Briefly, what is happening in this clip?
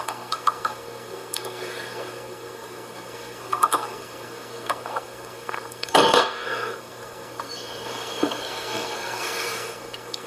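Small scattered clicks and taps of a soldering iron and fingers working at a turntable's circuit board while a wire is soldered on.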